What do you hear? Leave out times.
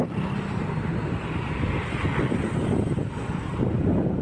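Wind buffeting the microphone with engine and road noise while riding a motor scooter at speed.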